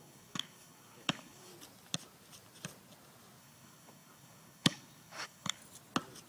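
A basketball being knocked about by a dog: a string of sharp, irregularly spaced knocks, about one a second at first, then a pause of some two seconds, then quicker knocks near the end.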